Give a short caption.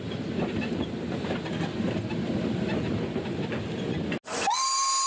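B25 steam locomotive rumbling and rattling along as heard in its open cab.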